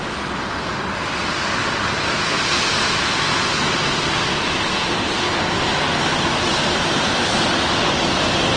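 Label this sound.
aircraft engine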